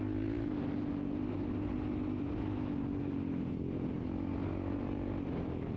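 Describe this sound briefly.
Honda CRF300L's single-cylinder four-stroke engine running hard as the dirt bike is ridden at speed, its pitch rising and falling with the throttle.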